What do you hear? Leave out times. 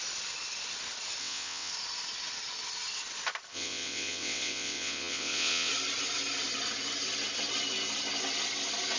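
Delta bandsaw running and cutting a rough-sawn walnut board: a steady motor hum with the hiss of the blade in the wood.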